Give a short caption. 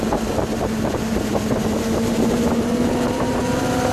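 Onboard sound of a Kawasaki ZX-9R's inline-four engine pulling hard on track.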